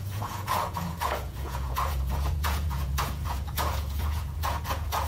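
Scissors cutting through a sheet of construction paper: a steady run of short snips, a few a second.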